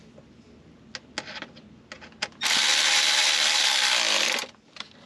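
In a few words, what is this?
power drill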